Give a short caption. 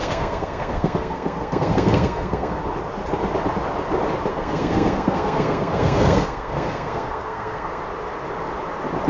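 Passenger train running at speed, wheels rumbling and clattering over rail joints and points, heard from the coach doorway.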